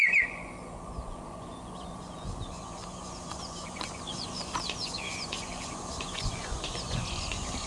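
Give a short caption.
Red-crested korhaan calling.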